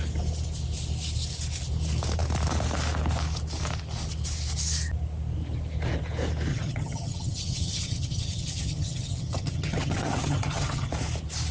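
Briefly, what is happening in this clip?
Dyed baking soda crunching and crumbling under fingers as molded stars and packed powder are pressed and broken. It makes irregular crackling and rubbing, with a few sharper crunches, over a steady low hum.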